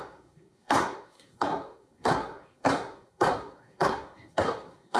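Nine sharp knocks in a steady rhythm, about one every 0.6 seconds, each ringing briefly before dying away.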